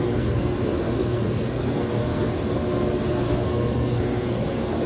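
Steady low machine hum over an even rushing noise.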